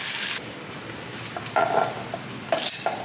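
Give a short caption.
Marinated pork neck (moksal) sizzling loudly in hot oil in a frying pan.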